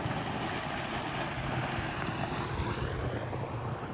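A motor vehicle's engine running steadily under a rushing noise.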